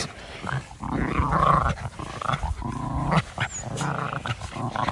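Miniature schnauzers play-growling as they wrestle, in a series of short growls, the loudest about one and a half seconds in.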